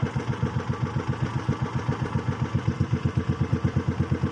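Engine of a motorized outrigger boat (bangka) running steadily underway, a fast, even chugging.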